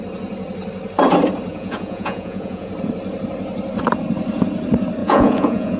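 A motor vehicle's engine running steadily, with a few sudden knocks and rustles of a hand-held phone being moved, the loudest about a second in and near the end.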